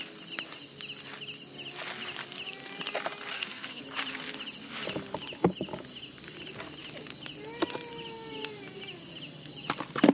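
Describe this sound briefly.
Steady, high-pitched chirring of night insects, with a fast pulsing chirp beneath it. Occasional knocks and clatter come through it.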